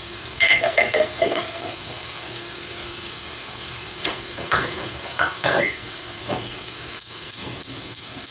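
Onions frying in oil in a large aluminium pot, a steady sizzling hiss, with a wooden spoon knocking and scraping against the pot about a second in and a few times later. Near the end, five quick sharp clicks of a gas stove's igniter as a burner is lit.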